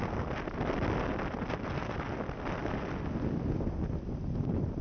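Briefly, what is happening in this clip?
Strong storm wind buffeting the microphone in gusts that swell and ease, over the rush of rough, whitecapped water around a sailboat.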